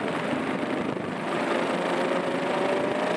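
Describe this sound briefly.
Ford Escort rally car's Cosworth BDA four-cylinder engine at full throttle. Its pitch rises, breaks off and rises again several times as it changes gear, over a steady rushing noise.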